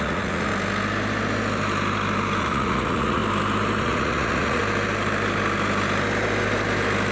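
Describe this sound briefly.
JCB backhoe loader's diesel engine running steadily while the backhoe digs.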